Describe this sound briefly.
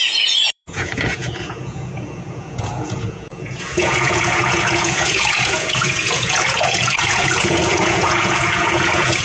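Water running from a kitchen tap into the sink as mangoes are rinsed by hand in a plastic basket.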